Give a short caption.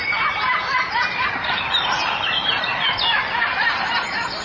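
Birds chirping and calling.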